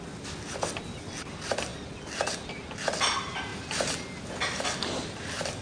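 Dishes and cutlery clinking: more than a dozen light, irregular clinks of crockery and metal.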